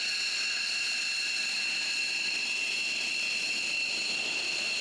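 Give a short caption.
F-15J Eagle's twin F100 turbofan jet engines running on the ground with a loud, steady high-pitched whine over a rushing exhaust noise.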